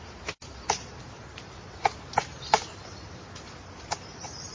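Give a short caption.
Pileated woodpecker excavating a tree trunk: irregular, sharp pecks of its bill chiselling into the wood. High bird calls that fall in pitch come and go behind the pecking.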